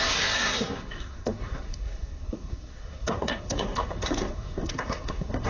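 Steel tie-down chain rattling and clinking as it is handled, with a louder rattle in the first second, then scattered sharp clinks.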